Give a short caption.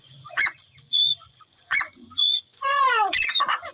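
Grey francolin calling from a cage.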